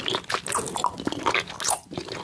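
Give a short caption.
Close-miked chewing of soft gummy candies: a steady run of sticky smacking mouth sounds made of many short, irregular clicks.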